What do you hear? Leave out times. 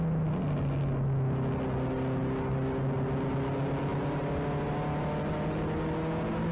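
1992 Toyota Celica GT race car's four-cylinder engine, very loud inside the stripped, caged cabin as it races.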